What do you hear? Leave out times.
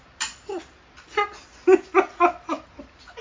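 A man laughing and chuckling in short breaths.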